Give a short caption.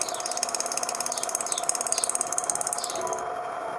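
Schaublin watchmaker's lathe running, a steady hum with a fast, even whirring pulse while a boring tool cuts recesses in a steel bridge on the faceplate.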